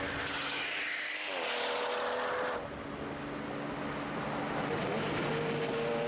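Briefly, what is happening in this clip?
Tuned sports cars pulling hard on a highway roll race.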